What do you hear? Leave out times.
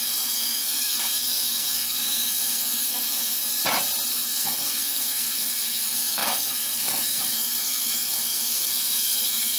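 Wood-Mizer LT15 band sawmill running on its electric motor, the band blade sawing lengthwise through a squared timber with a steady hiss.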